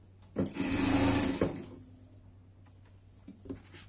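Sewing machine running in one short burst of about a second, stitching a seam through fleece over foam padding, followed by a few faint knocks of the fabric being handled.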